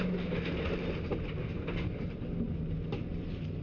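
Vehicle engine drone and ride rumble heard from inside a bare-walled van's passenger compartment while it drives, with a few knocks and rattles as the body jolts.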